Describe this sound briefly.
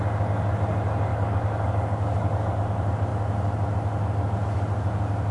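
Diesel train engine idling: a steady, unchanging low hum.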